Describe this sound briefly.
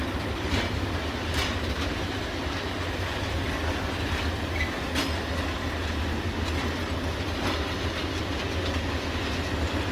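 Freight train of Falls-type hopper wagons rolling slowly past, steel wheels clicking and knocking over the rail joints.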